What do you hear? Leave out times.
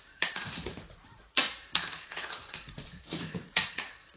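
Irregular sharp clicks and knocks on a wooden floor, about eight of them, each with a short ring, as a puppy plays with a ribbon wand toy.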